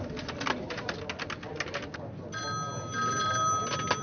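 Keys clacking on a computer keyboard in quick, irregular strokes. About two and a half seconds in, a desk telephone starts ringing with a steady ring.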